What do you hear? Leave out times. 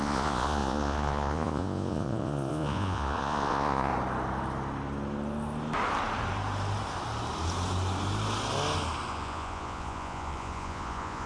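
Mk1 Ford Escort pulling out onto the road and accelerating away through the gears, its engine note climbing and dropping back at each shift.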